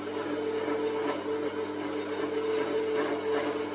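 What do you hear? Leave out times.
Alveored electric meat grinder running steadily as it minces meat, a constant motor hum with mince pushing out through the plate.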